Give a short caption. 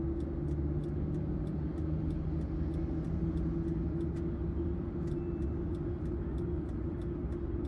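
A car's engine and tyre noise heard from inside the cabin while driving steadily on a city road: a constant low rumble with a steady droning hum.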